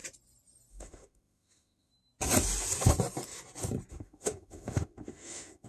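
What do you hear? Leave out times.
Funko Pop cardboard box and its packaging handled and opened.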